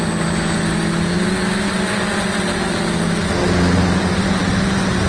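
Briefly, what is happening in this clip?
DJI F450 quadcopter's four motors and propellers buzzing steadily, heard from on board.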